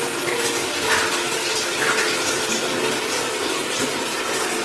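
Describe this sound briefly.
A steady rushing noise, like water running, with faint held low tones underneath.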